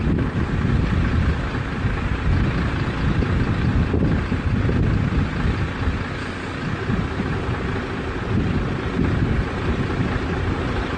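Diesel lorry engine idling, with uneven gusts of wind rumbling on the microphone.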